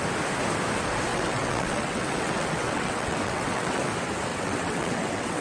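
Mountain stream water rushing over stones, a steady even rush.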